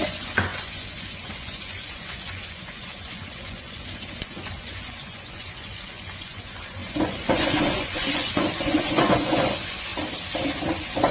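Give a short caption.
Sliced onions sizzling in hot oil in a metal kadai.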